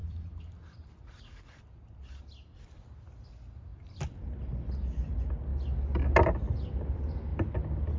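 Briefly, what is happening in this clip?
Rural outdoor ambience: small birds chirping faintly a few times over a low rumble, with a handful of sharp knocks, the loudest late on.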